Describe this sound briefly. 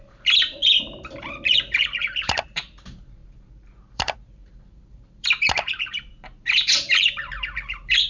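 Budgerigar calling.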